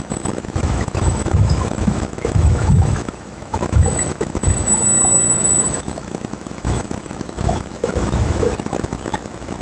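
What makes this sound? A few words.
barbell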